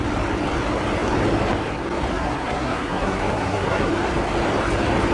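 Thick egg korma gravy sizzling in oil in a kadai while a wooden slotted spatula stirs it, over a steady low hum.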